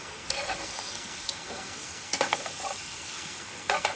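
Pieces of boucané (smoked pork belly) sizzling steadily as they fry in their own fat and a little olive oil in a metal pot. A metal spoon stirs them and scrapes or knocks against the pot about three times.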